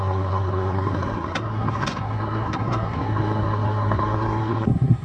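JCB 3DX backhoe loader's diesel engine running steadily while the backhoe arm digs, with a few sharp knocks in the middle. The engine sound cuts off abruptly near the end.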